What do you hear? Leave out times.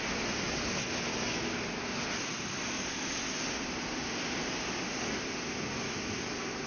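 WashTec SoftCare 2 Pro rollover car wash in its brush wash: spinning wash brushes and water spray running steadily over the car, with a low machine hum underneath.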